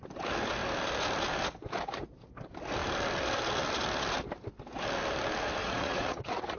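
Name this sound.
sewing machine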